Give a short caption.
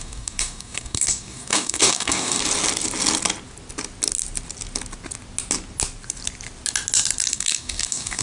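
Crunchy soap being crushed and broken apart by hand: irregular sharp crackles and snaps, now and then thickening into spells of dense crackling.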